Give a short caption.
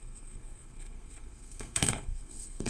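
Light handling clatter of metal scissors and craft tools on a plastic cutting mat.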